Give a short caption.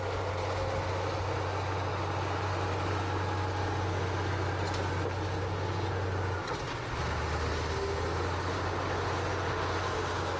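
Heavy diesel engine of earthmoving machinery running steadily, with a faint wavering whine above its deep hum.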